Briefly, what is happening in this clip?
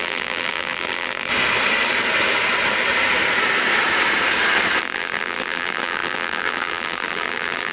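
Four 12 cm cake fountains burning together: a steady spraying hiss that slowly sinks in pitch.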